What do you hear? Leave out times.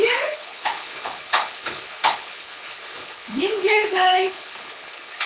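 Beef frying and sizzling in a pan on the stove as it is stirred, with a few sharp clinks of the utensil against the pan. A woman's voice cuts in several times in short snatches.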